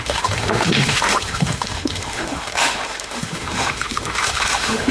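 Water splashing and sloshing as a swimmer moves in the water at the side of a small wooden boat: irregular splashes, the loudest about a second in.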